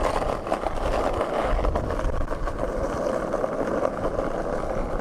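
Skateboard wheels rolling steadily over coarse asphalt, a rough even rumble that starts suddenly and keeps going.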